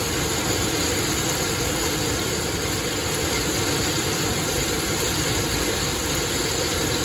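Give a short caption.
Steady hiss of rain and hail falling, with a few short low thumps.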